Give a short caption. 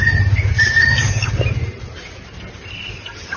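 Birds chirping in short, high, scattered calls.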